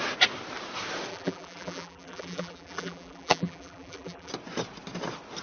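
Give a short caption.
Scattered small plastic clicks and rustling handling noise as a hand turns the round passenger air vent on a 2013 Nissan Note's dashboard.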